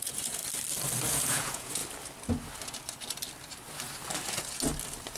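Clear plastic SMD reel case and carrier tape being handled and clinched onto a parts counter's reel arm: crackly plastic rustling, with two sharper knocks about two and four and a half seconds in.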